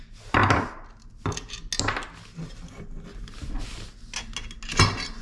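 Metal clinks and clicks of a hand tool and clamp hardware as the crossbar brace on a steel handlebar is unbolted and its parts handled. There are a few sharp clinks, with the loudest near the end.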